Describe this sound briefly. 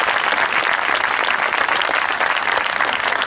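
Audience applauding: a dense, steady patter of many hands clapping.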